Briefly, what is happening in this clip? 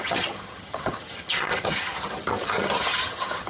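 A page of a large illustrated hardcover book being turned by hand: paper rustling and crinkling as the page is lifted, swept over and pressed flat.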